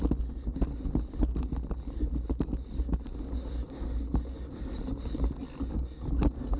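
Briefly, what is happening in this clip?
Mountain bike ridden slowly over a rough dirt and rock trail, heard from the bike-mounted action camera: a steady low rumble with frequent sharp knocks and rattles as the bike and mount jolt over roots and stones.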